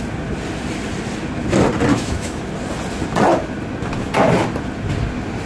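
Three short handling noises, about a second apart, with a few faint clicks between them.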